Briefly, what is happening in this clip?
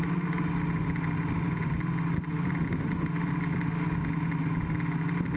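Gaui 500X quadcopter's electric motors and propellers droning steadily in flight, heard from its onboard camera, with wind rumble on the microphone.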